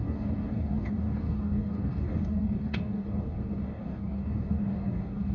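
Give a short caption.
Steady low drone of a large dump truck's diesel engine and road noise inside the cab while driving.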